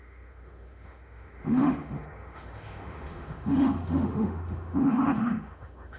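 Dachshunds growling in play as they wrestle over a toy, in three short rumbling bouts: one about one and a half seconds in, a longer pulsing one near the middle, and a last one about a second later.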